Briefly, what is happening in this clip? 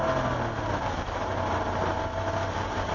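Cabin sound of a 1988 Porsche 911's air-cooled flat-six engine at track speed, over a steady hiss from the wet road.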